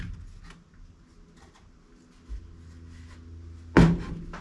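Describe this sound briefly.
Knocks and thumps of 2x4 lumber being handled and set against a wooden shelf frame inside a steel shipping container.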